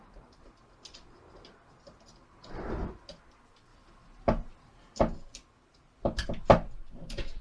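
Nikon F100 camera body's front cover being pressed and fitted onto the body by hand: small plastic clicks and knocks. There is a soft thud about two and a half seconds in, two single clicks a little later, and a quick run of louder clicks near the end.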